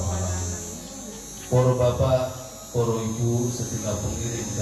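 Loud, steady mains hum from a PA sound system. From about two seconds in, a man's voice comes through the microphone and loudspeakers in short stretches.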